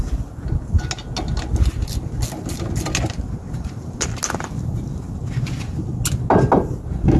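Scattered light clicks, taps and knocks of metal brake parts handled at a truck's front brake caliper, over a steady low background rumble. The sharpest clicks come about four and a half and six seconds in.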